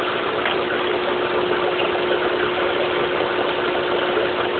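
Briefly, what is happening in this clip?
Aquarium pump running with a steady hum under a constant hiss of moving water and bubbles.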